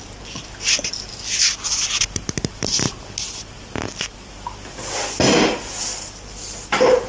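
A baby eating finger food in a high chair: a quick run of small clicks and taps about two seconds in, then a few short louder sounds near the middle and end in a quiet room.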